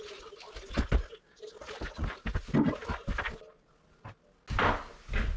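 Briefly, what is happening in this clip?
Several sharp knocks and thumps in a small room.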